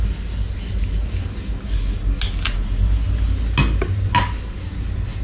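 A metal spoon clinking against dishes while chutney is served: a few sharp clinks over about two seconds, the last the loudest with a short ring, over a low steady hum.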